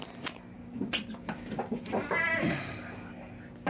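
Young doe goat bleating once, a short wavering bleat about two seconds in, as she struggles against being held for hoof trimming. A few sharp knocks come before it and just before the end.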